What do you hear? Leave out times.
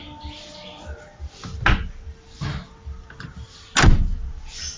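Car door opening and shutting.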